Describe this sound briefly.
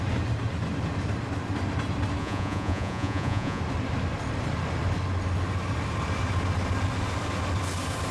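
Freight train cars rolling past with wheels clattering over the rails.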